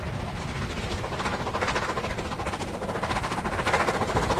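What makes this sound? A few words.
steam locomotive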